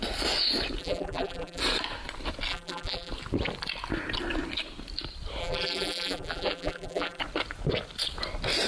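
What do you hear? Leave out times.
Close-miked eating sounds: a person chewing and slurping spicy hot pot noodles, with wet smacking clicks and a few louder slurps.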